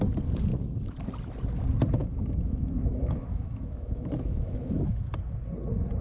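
Wind buffeting an action camera's microphone as a low, uneven rumble, with water lapping against a plastic kayak hull and a few sharp clicks.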